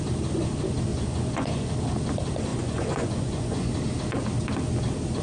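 Small plastic toy figure tapped and hopped by hand across a wooden tabletop: faint scattered clicks, about half a dozen, over a low steady room hum.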